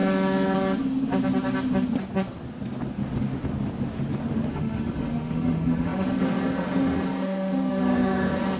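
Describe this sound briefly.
Truck engine running under way.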